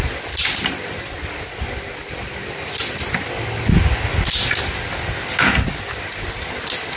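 Sharp plastic clicks from the cassette mechanism of a Sony CFS-1133S radio-cassette player being worked by hand, with its piano-key buttons and the tape in the deck. A handful of single clicks fall a second or two apart, with a dull knock about three and a half seconds in.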